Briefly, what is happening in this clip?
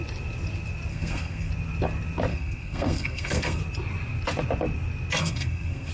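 Metal tongs clicking and scraping on a grill grate and knocking against a plastic tub as chicken wings are picked up and dropped in. The clicks and clatters are scattered.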